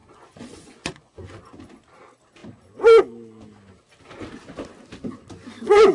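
A large dog giving two loud barks about three seconds apart, each sliding down in pitch as it trails off, with a third starting right at the end. A single sharp click sounds about a second in.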